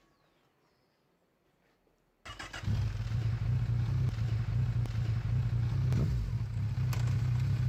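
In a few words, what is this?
motorcycle engine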